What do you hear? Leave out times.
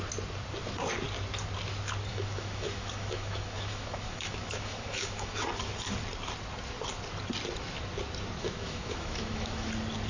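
Close-miked eating: chewing and crunchy bites of spicy instant noodles with vegetables and raw chilies. The sharp crunches are scattered through the whole stretch over a steady low hum.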